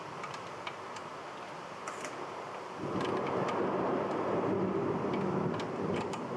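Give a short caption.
Heavy thunderstorm rain pouring, with scattered sharp ticks of drops.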